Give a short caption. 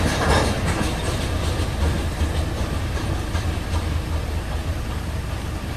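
Covered hopper cars at the tail of a freight train rolling past on the rails, the noise fading steadily as the last car moves away.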